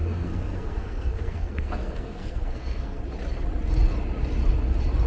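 Low rumble of wind on the microphone and road noise while riding a bicycle, with a vehicle engine humming nearby at first. The rumble grows louder over the last couple of seconds.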